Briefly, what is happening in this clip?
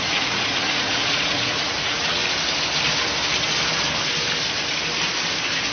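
Pool water feature: water spilling from a raised wall into a swimming pool, a steady splashing rush, with a faint low hum underneath.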